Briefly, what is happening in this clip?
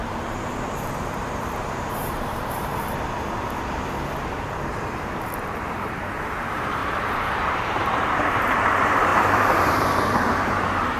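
Street traffic with two vehicles passing close by, each swelling up and fading away.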